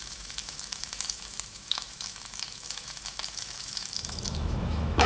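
Oil sizzling and crackling around bell pepper rings in a frying pan. A little past four seconds the sizzle gives way to a low rumble, and a single sharp knock sounds about five seconds in.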